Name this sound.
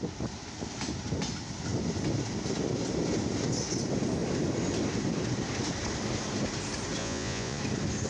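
diesel locomotive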